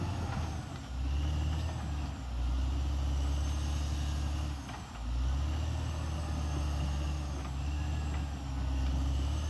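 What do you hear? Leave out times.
Caterpillar D6R XL crawler dozer's diesel engine working under load as it pushes earth, the engine note sagging and picking up again several times, with high squealing from the steel tracks over it.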